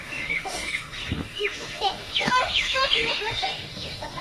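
Chickens clucking faintly, with scattered short bird chirps and a quick run of calls about halfway through.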